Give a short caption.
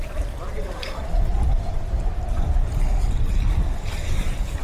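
Wind buffeting the microphone in a steady low rumble over the wash of beach surf, with people's voices.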